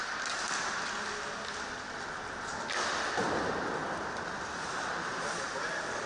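Ice hockey play at close range: skates scraping on the ice and sticks clacking around a faceoff, with a few sharp clicks near the start and one loud crack of stick on puck about three seconds in.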